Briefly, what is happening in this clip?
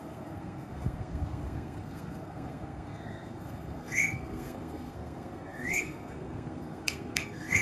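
Indian ringneck parakeet giving short, sharply rising squawks.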